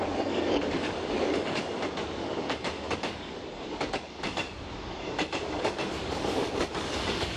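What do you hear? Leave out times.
Steady rumbling noise with many sharp clicks and knocks at irregular intervals over it.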